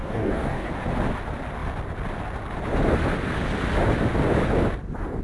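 Wind rushing over the camera's microphone in flight under a tandem paraglider, a dense low rumble that swells and eases, dropping somewhat about four and a half seconds in.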